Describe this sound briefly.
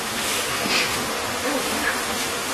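Honeybees from a freshly installed package buzzing around the hive in a steady drone.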